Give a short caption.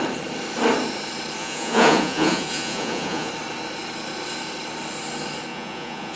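Electric wood lathe running while a hand-held turning chisel cuts into a spinning wooden spindle, a rasping, scraping sound over the steady hum of the lathe motor.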